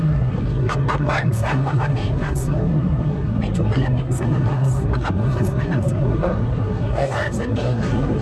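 Steady low road and engine noise inside the cabin of a moving car, with a person's voice talking over it.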